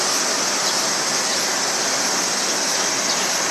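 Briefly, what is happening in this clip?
Distant jet noise from the twin turbofan engines of a Fuji Dream Airlines Embraer regional jet climbing away after takeoff: a steady, even rush.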